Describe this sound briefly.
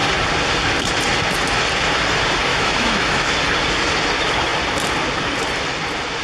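A train of passenger coaches rolling away along the track, the wheel-on-rail rumble fading steadily as it leaves, with a few sharp clicks.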